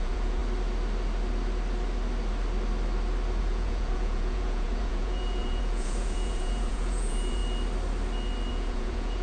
bahnhof lichtenberg, Berlin, germany - departure
take the night train to budapest.
on the platform.
2 x dpa 6060.